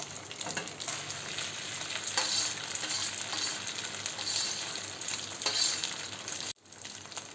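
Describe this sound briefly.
Mashed boiled potato sizzling as it fries in hot ghee in a nonstick pan, stirred and scraped with a steel spoon.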